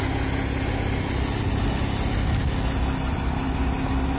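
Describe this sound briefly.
2021 Jeep Wrangler JL Unlimited Sahara idling, a steady low engine hum.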